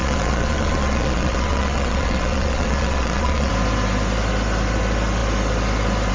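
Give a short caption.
Kubota BX25D sub-compact tractor's three-cylinder diesel engine running steadily while the tractor pushes snow with a plow mounted on its front loader.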